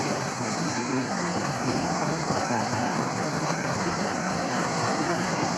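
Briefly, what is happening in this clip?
Steady rushing of a swollen, fast-flowing river running high after heavy rain.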